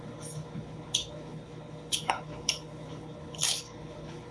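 Close mouth sounds of eating: quiet chewing broken by a handful of short, crisp crunches. The loudest crunch, about three and a half seconds in, is a bite into a piece of raw cucumber.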